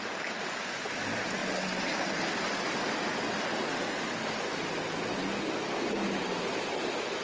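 Land Rover Defender's tyres ploughing through a water-filled muddy rut: a steady rush of churning, splashing water and mud spray. A faint low engine note runs beneath it.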